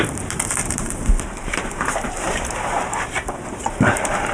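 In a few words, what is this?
knocks and wind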